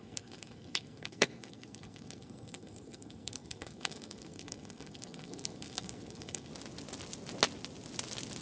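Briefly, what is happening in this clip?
Irregular crackling: sharp clicks and pops scattered over a steady hiss.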